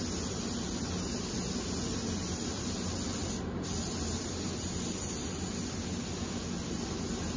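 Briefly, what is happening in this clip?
Spray gun hissing steadily as clear coat is sprayed, over a steady low rumble, with a few short breaks in the hiss.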